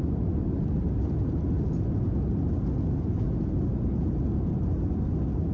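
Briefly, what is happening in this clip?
Boeing 787-9 Dreamliner heard from inside the cabin: a steady engine hum while taxiing.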